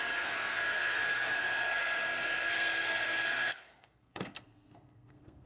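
Heat gun blowing steadily with a high, steady whine, used to soften the screen adhesive; it cuts off suddenly about three and a half seconds in. A single sharp knock follows about half a second later.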